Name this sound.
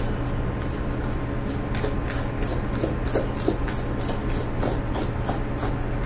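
batter stirring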